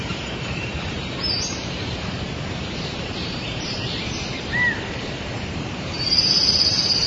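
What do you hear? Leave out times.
Bird chirping and short calls at irregular intervals over a steady faint hiss, as in a recorded birdsong ambience.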